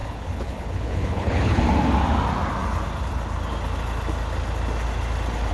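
Low, steady rumble of an idling vehicle engine, with a broad rush of road traffic swelling up about one and a half seconds in.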